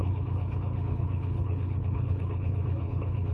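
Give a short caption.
Steady low motor hum that holds the same pitch and level, with no breaks.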